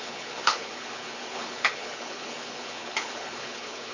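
Metal spoon clinking against a ceramic bowl three times while stirring rotini pasta with shredded cheese, about one clink every second and a bit, over a faint steady hum.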